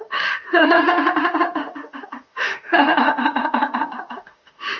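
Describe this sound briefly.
A woman laughing in a laughter yoga exercise: four bouts of quick ha-ha pulses, each broken off by a sharp in-breath.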